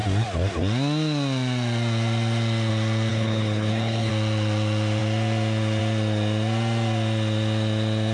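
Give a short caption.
Two-stroke chainsaw with a PowerSharp self-sharpening chain revving up and cutting through a maple log, held at high speed under load.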